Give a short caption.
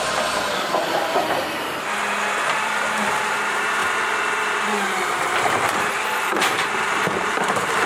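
Garbage trucks' diesel engines running.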